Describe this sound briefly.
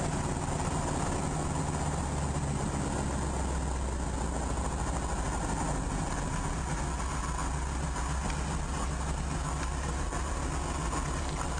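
Engine and propeller of a T-6 Texan, a nine-cylinder Pratt & Whitney R-1340 radial, running steadily in flight and heard from inside the cockpit.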